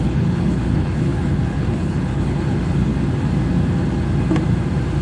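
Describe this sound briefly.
Steady low mechanical rumble with a faint constant hum, unchanging throughout, typical of a ship's running machinery heard on board.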